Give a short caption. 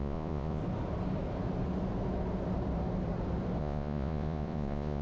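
Steady loud background noise of a large warehouse store: a continuous rumble with a low hum, without distinct events.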